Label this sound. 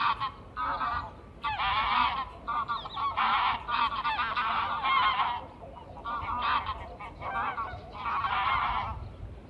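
goose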